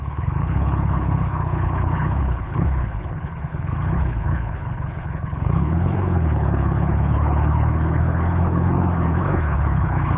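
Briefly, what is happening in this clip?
1967 Triumph Bonneville T120R's 650 cc parallel-twin engine, heard from the rider's helmet on the move.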